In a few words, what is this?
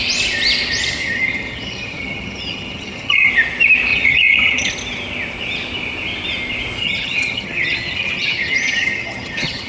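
water splashing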